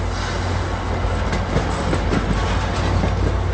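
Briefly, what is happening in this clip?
Bilevel commuter train rolling past the platform.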